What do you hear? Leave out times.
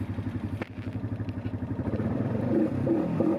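Honda TRX500 quad bike's single-cylinder engine idling with an even pulse.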